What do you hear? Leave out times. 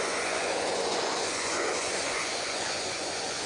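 Pressure washer jetting water onto a car's soaped door and windows.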